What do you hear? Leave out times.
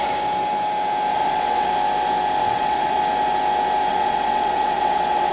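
Hardinge Talent 8/52 CNC lathe running, giving a loud, steady high-pitched whine of several close tones over a hiss.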